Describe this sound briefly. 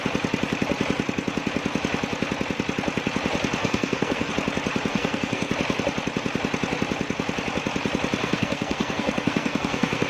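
Engine-driven portable circular sawmill running steadily while cutting a jackfruit heartwood beam, a drone with a fast even pulse.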